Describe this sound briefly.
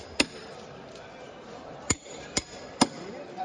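Fish-cutting knife being honed on a sharpening steel: sharp metallic clinks that ring briefly, six of them at irregular intervals. Voices murmur in the background.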